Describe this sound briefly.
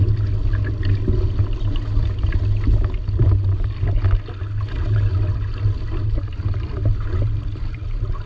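Water splashing and gurgling along the hull of a Supernova sailing dinghy under way, over a steady low rumble of wind buffeting the microphone.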